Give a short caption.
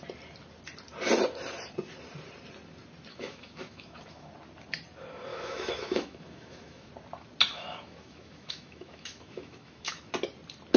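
Close-up eating sounds: chewing of mouthfuls of pani bhat (watered rice) eaten by hand, with scattered sharp clicks and short wet bursts, among them fingers scraping a steel plate.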